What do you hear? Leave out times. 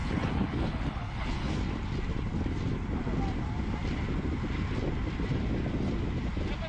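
Wind buffeting the microphone of an action camera on a moving road bike: a loud, steady low rumble.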